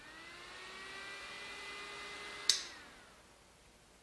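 Small 12-volt electric fans on a dirt bike, running off a homemade battery pack: a whir that rises in pitch as they spin up, then holds steady. About two and a half seconds in a sharp click, the loudest sound, comes, and the whir falls in pitch and dies away as the fans spin down.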